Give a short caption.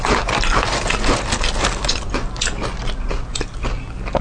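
Close-up crunching and chewing of very thin, crisp yam chips, bite after bite, with irregular crackling clicks coming in louder spells.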